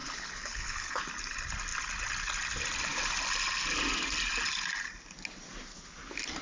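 A Shimano Twinpower 3000 spinning reel being wound in, a steady hiss of braid coming through the guides that stops about five seconds in, followed by a couple of sharp clicks.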